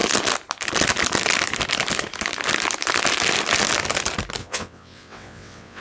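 Packaging crinkling and rustling as the gloves' package is opened and unwrapped by hand, a dense run of irregular crackles that stops about four and a half seconds in.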